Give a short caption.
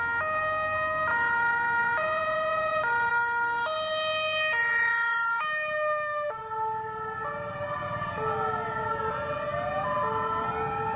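Police escort sirens.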